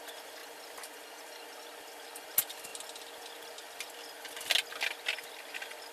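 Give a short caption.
Soft rustling and scattered light taps of damp cotton dish towels being folded and pressed down on a granite countertop, over a steady low hiss and faint hum.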